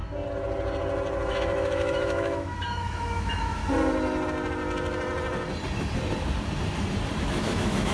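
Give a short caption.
Diesel freight locomotive's several-note air horn blowing as it approaches and passes.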